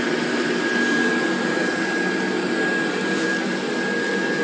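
Small electric blower fan of an airblown Christmas inflatable running steadily, a smooth hum with a thin high whine, keeping the inflatable dog blown up.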